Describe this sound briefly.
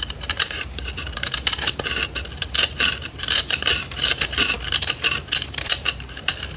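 A dry, crumbly green ball being scraped and shaved with the edge of a tool.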